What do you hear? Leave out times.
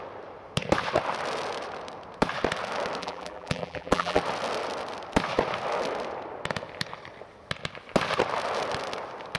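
Weco Power Tec PRO 300.1 automatic fireworks cake firing: a dense stream of hissing shots and crackling pops.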